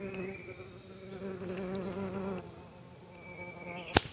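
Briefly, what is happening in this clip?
A bumblebee buzzing, a low buzz with a slightly wavering pitch.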